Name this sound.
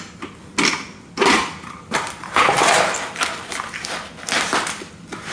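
tin toy car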